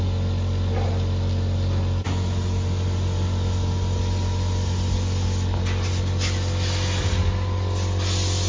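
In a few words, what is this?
hum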